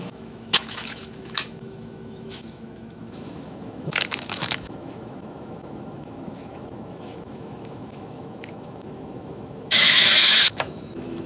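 Kitchen food-preparation sounds: two sharp clicks about half a second in, a short cluster of scraping, rustling sounds a little over three and a half seconds in, and a loud hiss lasting under a second near the end.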